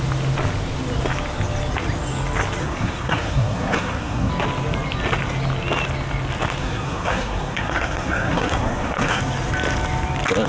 Maribor, Piramida - pentecoste sunday soundscape
below Piramida, a little chapel on the vineyard hills above Maribor, a really bad band is playing in the distant center of town, various churchbells come in, bikers and pedestrians climbing up the hill, wind.
(SD702, AT BP4025)
Maribor, Slovenia